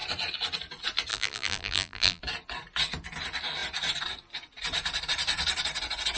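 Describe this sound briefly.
Hand carving tool paring and scraping cottonwood bark in quick, repeated short strokes.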